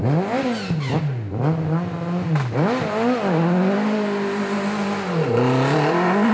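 Peugeot rally car's engine revved hard up and down again and again as the car works free of the roadside grass after going off, then held at steadier high revs with one brief dip as it pulls back onto the road.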